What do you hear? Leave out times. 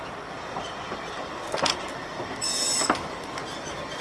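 Narrow-gauge railway carriages being shunted slowly through station sidings: wheels clicking over rail joints and points.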